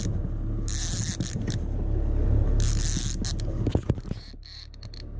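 Conventional salmon reel being cranked against a hooked fish, with short bursts of scraping hiss over a steady low rumble of the boat and wind, and a few sharp knocks about four seconds in.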